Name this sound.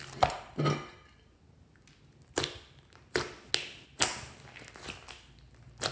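slime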